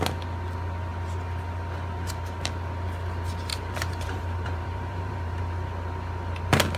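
Light clicks and taps from handling stiff cardstock petals and a small hot glue gun, the loudest near the end, over a steady low hum.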